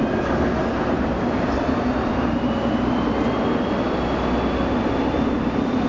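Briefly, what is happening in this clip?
Electric trams running past on a city street amid road traffic.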